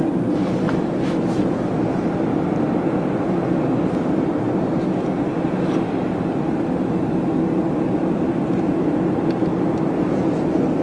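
Steady mechanical drone of a parked Airbus A320 airliner and its ground service equipment at the stand, even in loudness throughout, with a few faint short ticks.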